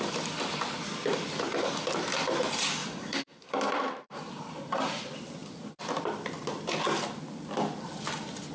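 Clear plastic blister packaging being pried open and handled, with irregular crackles, snaps and clicks as a multimeter and battery are taken out and set down on a desk. The sound cuts out for about a second midway.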